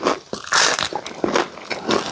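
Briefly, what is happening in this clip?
Close-miked biting and chewing of a dry Pizza Hut Melt, a folded thin-crust pizza.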